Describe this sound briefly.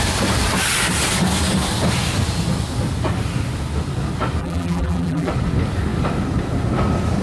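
Steam locomotive working slowly.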